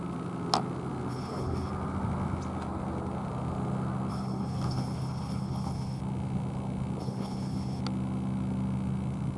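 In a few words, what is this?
jet airliner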